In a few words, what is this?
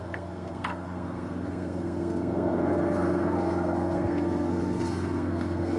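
engine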